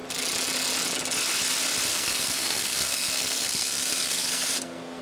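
A power tool runs in one steady, hissing burst that starts almost at once and cuts off suddenly after about four and a half seconds, taking out a second bolt.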